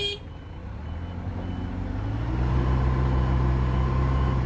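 Forklift engine revving up about two seconds in and holding steady as the hydraulic mast lifts a pallet of loaded steel drums, with a steady whine over it. A short, loud, sharp noise comes right at the start.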